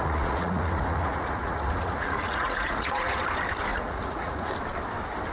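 Water poured from a jug into a metal water tray sitting on the grill of a charcoal kettle barbecue, the stream running for a couple of seconds about midway.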